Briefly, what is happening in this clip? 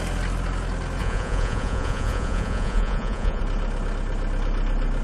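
An old car's inline engine idling steadily after a cold start in freezing weather.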